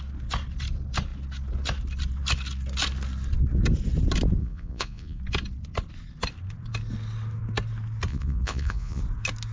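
Sharp knocks repeating irregularly, about three a second, over a low steady hum.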